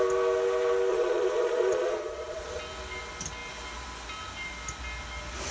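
Steam locomotive chime whistle sounding a long multi-note blast that cuts off about two seconds in, its lowest note trailing on a little longer, over a steady hiss of steam. Near the end a brief louder hiss swells and drops away.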